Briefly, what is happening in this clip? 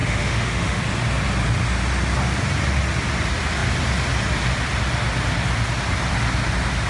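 Low, steady rumble of vehicle engines in slow traffic.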